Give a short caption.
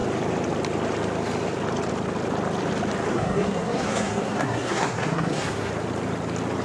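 Wind buffeting the microphone over water lapping and splashing around a small sailing boat.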